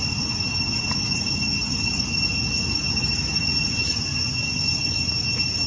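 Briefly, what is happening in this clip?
A steady, unbroken high-pitched whine held at one pitch, over a constant low rumble.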